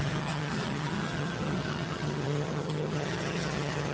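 Roadside traffic noise with a car engine running close by, a steady low hum.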